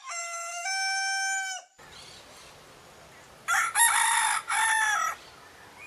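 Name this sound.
rooster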